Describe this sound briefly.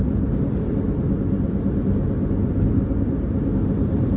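Car cabin sound while driving: a steady rumble of road and tyre noise at speed.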